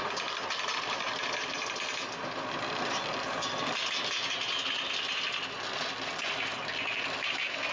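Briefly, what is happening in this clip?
Tractor engine running under load while its rear-mounted rotary tiller churns through soil, a steady mechanical din with rattling from the implement.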